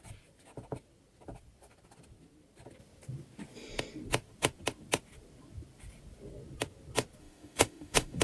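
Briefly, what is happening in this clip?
Short whirring bursts from a battery-powered eraser pen, its pitch rising as each burst starts.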